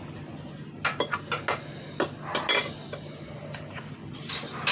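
Metal spoon clinking and scraping against a ceramic bowl, a quick run of sharp clinks about a second in, then a few more near the end.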